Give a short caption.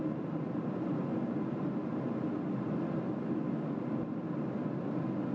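Steady cabin noise inside a Boeing 737 airliner in flight: the jet engines and rushing airflow make a constant low roar, with a faint steady whine above it.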